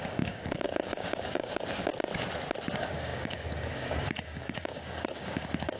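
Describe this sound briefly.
A professional fireworks display at close range.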